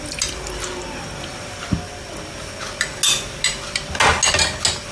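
A metal spoon clinking against a small glass and a ceramic plate as tamarind water is spooned over fish. There are a few light clicks at first, then a run of louder knocks and clinks in the second half as the spoon and dishes are handled.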